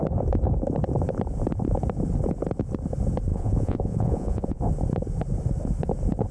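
Underwater sea noise just below the surface: a steady low rumble of moving water with many irregular clicks and crackles.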